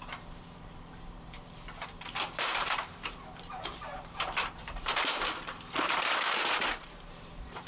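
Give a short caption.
Aluminium step ladder being handled and stood against a wall.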